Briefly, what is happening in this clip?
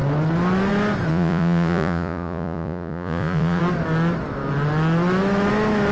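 Polaris Indy Trail snowmobile's Rotax 503 two-stroke twin under way, its pitch rising and falling over and over as the throttle is opened and eased.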